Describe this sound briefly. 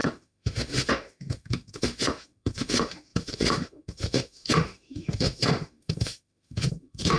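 Chef's knife chopping an onion on a plastic cutting board.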